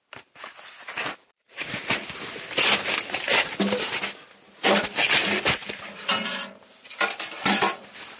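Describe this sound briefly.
Irregular rustling and scraping of pine boughs and tent canvas, with scattered clinks, knocks and clatter of metal as a small steel wood stove and its wire grate are handled and set up.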